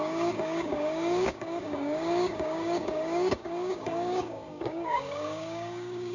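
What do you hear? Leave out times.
Big-turbo 2JZ-GTE inline-six in a Lexus GS300 revving hard through a burnout, the revs climbing and dipping over and over with the rear tyres spinning and squealing.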